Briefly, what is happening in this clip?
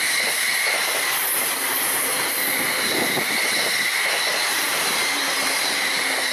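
Gusty wind buffets the microphone.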